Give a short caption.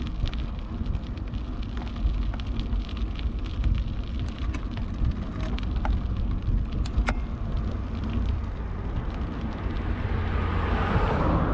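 Steady wind rush on the microphone and tyre rumble from a bicycle riding on asphalt.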